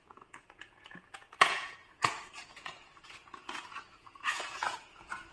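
Cardboard shampoo carton being opened by hand: a sharp snap about a second in, then another click, with light tapping and handling noise. A short scraping rustle comes near the end.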